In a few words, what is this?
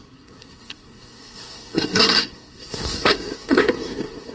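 handling noise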